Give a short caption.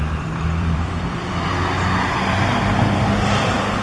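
Passing road traffic: a low engine rumble throughout.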